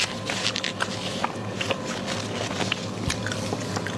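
Close-miked eating sounds: irregular wet clicks and crackles of chewing and biting, over a faint steady hum.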